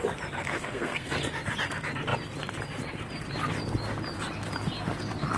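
Young dogs panting close to the microphone, with scuffling and many small clicks from paws and handling as they crowd in.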